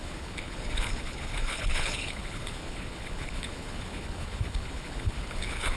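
Hooked bass splashing in shallow water at the shoreline, with one short splash about two seconds in. A steady low rumble sits on the microphone underneath.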